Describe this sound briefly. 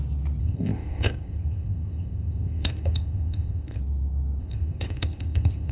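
Light clicks and clinks of fishing gear on a sit-on-top kayak, a handful of sharp taps spread out at irregular intervals, over a steady low rumble.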